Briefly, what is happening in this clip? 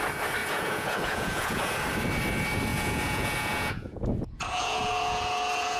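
High-pressure water jet hissing as it sprays the motorcycle. After a brief break, an electric pressure washer's motor whines steadily under the hiss of a foam cannon spraying snow foam.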